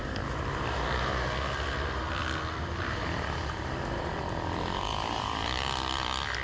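Yamaha YZ250F dirt bike's single-cylinder four-stroke engine running steadily at low speed, picked up by a camera mounted on the rider, as a deep, even rumble.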